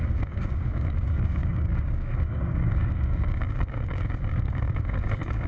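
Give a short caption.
Peugeot 206 XS rally car heard from inside the cabin at speed on a gravel road: the engine running hard under load over a heavy rumble of tyre and road noise, with scattered clicks of gravel.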